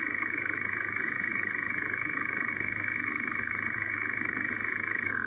Arne, UK - Nightjar churring
Not the best recording, but my first of this remarkable bird. There is an oil refinery nearby as you will hear. Sony M10 mounted directly in a parabolic reflector.
Wareham, UK, 18 July 2016, 23:57